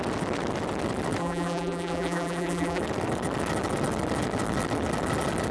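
Steady aircraft cabin noise: the engine drone and rushing air heard from inside a low-flying sightseeing aircraft.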